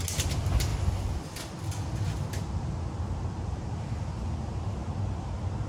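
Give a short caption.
Steel tape measure in use.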